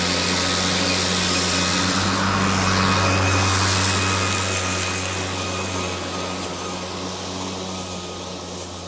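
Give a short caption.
EGO 21-inch lower-powered single-blade battery lawn mower running, a steady electric motor and blade hum while it cuts grass and bags the clippings. It grows louder and softer a few times as it moves about.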